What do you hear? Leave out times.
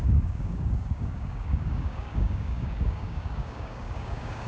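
Wind buffeting a handheld camera's microphone outdoors.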